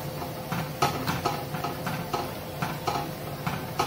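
Metal spoon stirring dal in a clay handi, with about a dozen faint, irregular clicks as it knocks and scrapes against the pot.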